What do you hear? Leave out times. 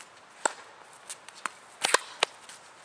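Tennis balls struck with rackets and bouncing on a hard court during a groundstroke rally.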